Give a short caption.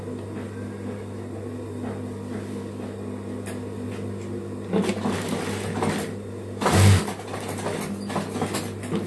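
Industrial sewing machine: the motor hums steadily, broken by short runs of fast stitching as fabric is fed through.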